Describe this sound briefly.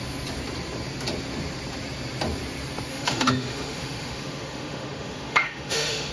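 CNC pipe bending machine bending rectangular metal tube: irregular clunks and metal knocks from the bender and tube over a steady workshop hum.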